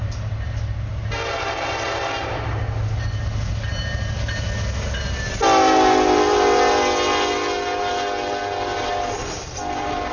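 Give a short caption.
Freight locomotive air horn sounding as the train approaches.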